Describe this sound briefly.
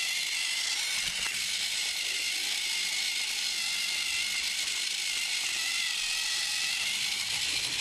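Battery-powered Thomas the Tank Engine toy train running along plastic track, heard up close: its small electric motor gives a steady high whine, with the wheels rattling on the track.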